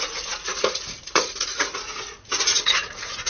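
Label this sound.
metal pan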